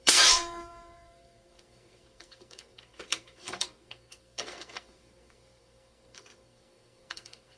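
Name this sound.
air rifle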